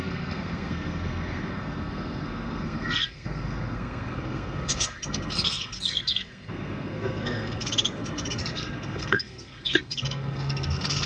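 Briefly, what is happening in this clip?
Budgerigars chirping in short, high, scattered calls, with a steady low rumble underneath.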